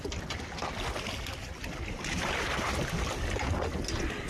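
Water splashing as a hooked amberjack is scooped into a landing net at the boat's side, with a surge of splashing about halfway through and a few sharp clicks, over wind rumble on the microphone.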